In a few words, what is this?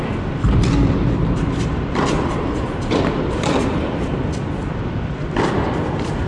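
tennis ball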